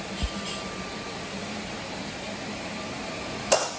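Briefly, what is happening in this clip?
Steady hum of restaurant room ambience.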